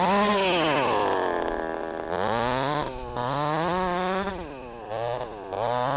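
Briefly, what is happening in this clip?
HPI Baja 5B SS's 26cc two-stroke petrol engine revving up and falling back several times as the RC buggy is driven through turns, its pitch rising and dropping with the throttle.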